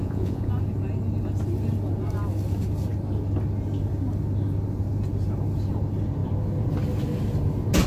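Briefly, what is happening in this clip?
Steady low running hum inside a moving train carriage.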